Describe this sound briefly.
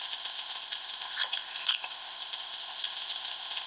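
Underwater ambience heard through a camera housing: a steady crackle of many small, rapid clicks.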